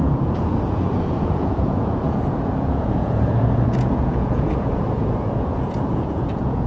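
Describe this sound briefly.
Steady road traffic noise from cars running on a multi-lane road, with a low engine drone underneath and a few faint sharp clicks.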